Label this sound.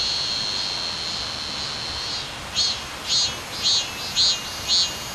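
stream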